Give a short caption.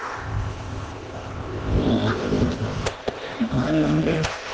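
Volkswagen Scirocco 2.0 TSI's turbocharged four-cylinder, revved through its exhaust in about five short throttle blips from idle. Each blip rises in pitch and falls back, and sharp crackles and pops come between the blips as the throttle closes.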